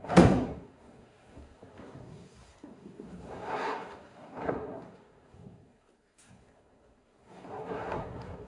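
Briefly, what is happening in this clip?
A large hard plastic Hardcase drum case being tipped up and set back down.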